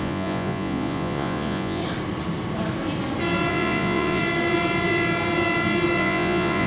Saint - Cyprien, Toulouse, France - Metro saint Cyprien
Metro station... with this automatic female voice talking in french and Occitan.